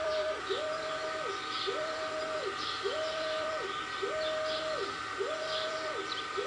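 xTool D1 10 W diode laser engraver's axis motors whining as the laser head sweeps back and forth engraving wood. Each pass gives a pitch that rises, holds and falls back, about one pass a second, over a faint steady whine.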